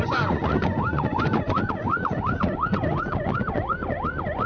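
Fire engine siren on a fast yelp, sweeping up and down about three times a second over the low rumble of the moving truck. A second siren overlaps it for the first half second.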